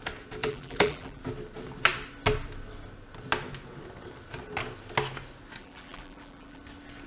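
Plastic snap clips of an HP Stream 11 laptop's case popping loose one after another as a plastic pry tool works along the seam: about eight sharp clicks in the first five seconds, then quieter.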